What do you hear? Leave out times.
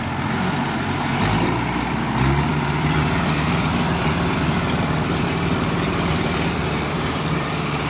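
Engine of a small tracked crawler carrier running under load as it climbs a bank and drives onto the road.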